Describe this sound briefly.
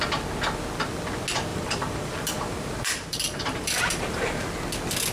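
Hand ratchet wrench clicking in repeated quick runs, broken by short pauses, as bolts are run in to fasten a transmission to the flywheel housing.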